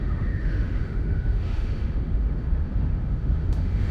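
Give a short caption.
Steady low rumble of harbor water sloshing and wind on the microphone.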